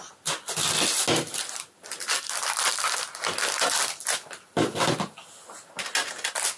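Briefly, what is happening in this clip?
Bangles and other jewelry clinking against each other and the metal tin as a hand arranges them, in irregular bursts of handling noise.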